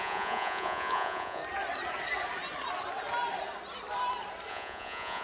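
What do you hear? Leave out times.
Indoor handball match in play: players' shoes squeaking on the court floor, with shouts and chatter from players and the small crowd.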